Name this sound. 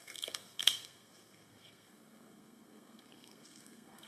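water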